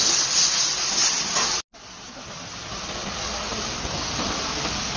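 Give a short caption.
Car-wash pressure washer spraying.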